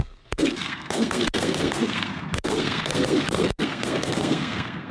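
Volley of shotgun blasts, about five sharp shots over four seconds, fired by goose hunters, over a steady loud din.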